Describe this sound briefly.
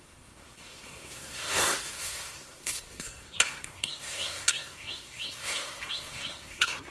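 Vegetables cooking in water in a wok over a wood fire.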